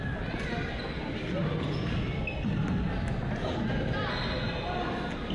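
Badminton hall in play: many voices echoing in a large gym, mixed with short sneaker squeaks on the court floor and light racket hits on shuttlecocks.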